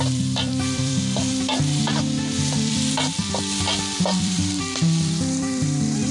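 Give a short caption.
Squid and vegetables stir-frying in an aluminium wok.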